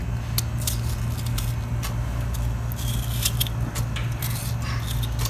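Kitchen knife cutting a tomato into coarse chunks over a plastic hand-blender beaker, with small clicks and soft scrapes as the blade works and the pieces drop in. A steady low hum sits underneath.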